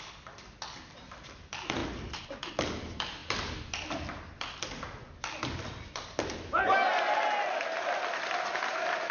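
Table tennis rally: the ball clicks sharply off bats and table, about two hits a second. Near the end the rally stops and a long, loud held shout rings out over clapping, then cuts off suddenly.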